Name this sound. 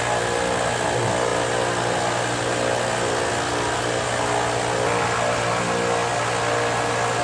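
aircraft engine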